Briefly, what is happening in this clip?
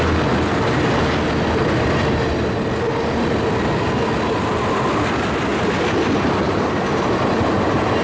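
Tank cars of a freight oil train rolling past close by: a loud, steady rumble of steel wheels on the rails.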